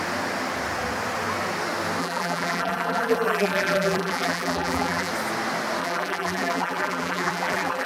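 Steady rushing noise of large barn fans, with indistinct voices of people around; a voice comes through faintly about two to four seconds in.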